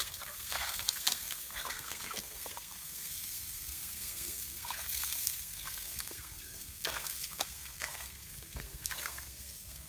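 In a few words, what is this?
wading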